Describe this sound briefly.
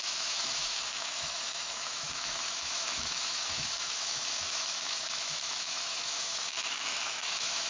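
Pork chops frying in olive oil in a cast-iron skillet.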